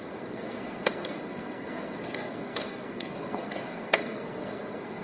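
Two sharp clacks about three seconds apart, with fainter taps between them, from blitz moves at a wooden chess board with a chess clock. Under them runs a steady background hall noise.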